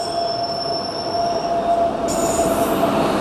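An Indian Railways express passenger train hauled by an electric locomotive pulls into a station platform. The rumble of its wheels on the rails grows louder as the coaches roll past, with steady squealing from wheels and brakes as it slows to stop.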